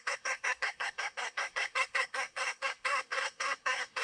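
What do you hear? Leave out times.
Red junglefowl hen calling: a longer opening note.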